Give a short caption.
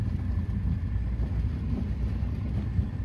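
Cessna 150's Continental O-200 four-cylinder engine running at low power, heard from inside the cabin as the plane rolls over a grass strip after touchdown, with a steady low rumble and some wind noise.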